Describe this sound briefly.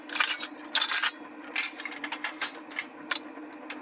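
Stainless steel dishes, bowls and lids clattering and clinking as they are handled and stacked in a plastic dish rack, a quick irregular run of knocks, over a steady low hum.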